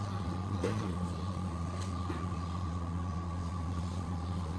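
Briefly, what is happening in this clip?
Steady low hum of supermarket refrigeration and ventilation machinery.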